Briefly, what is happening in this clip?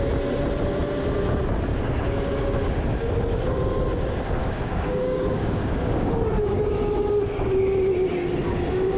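Electric go-kart motor whining under way.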